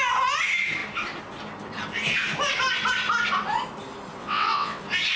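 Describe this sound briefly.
A baby laughing in repeated bursts of belly laughs and high squeals.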